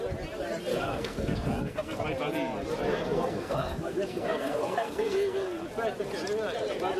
P.za mercato, Parabiago, Mercato del giovedì
Il mercato del giovedì mattina, luogo di ritrovo dei parabiaghesi. Il milanese si mescola agli altri dialetti e lingue straniere.
Parabiago Milan, Italy, 15 August 2006, ~11:00